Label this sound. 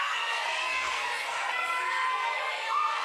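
children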